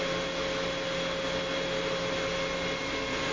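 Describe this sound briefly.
Steady machine drone of a running industrial air compressor: an even rushing noise with several steady whining tones over it, holding level throughout.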